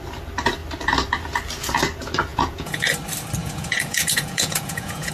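Phillips screwdriver backing small stainless steel screws out of a plastic shell: a run of light, irregular clicks and ticks, a few sharper ones in the second half.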